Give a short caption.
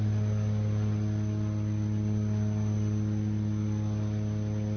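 Turboprop aircraft's engine and propellers running at a steady idle: a loud, low, even drone with a constant pitch.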